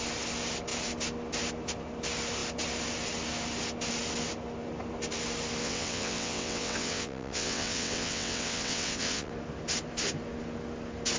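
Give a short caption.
Paint spray gun hissing as it sprays a coat of paint, cutting off and starting again many times as the trigger is let go between passes, over a steady low hum.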